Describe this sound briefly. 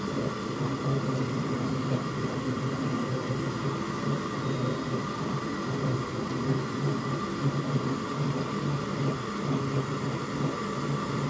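Electric countertop blender running steadily with a high motor whine, blending a cantaloupe shake.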